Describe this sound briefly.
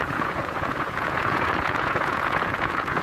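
Wind rushing over the microphone on top of the steady hum of a vehicle's engine and tyres on the road while driving. Late on there is a brief falling tone.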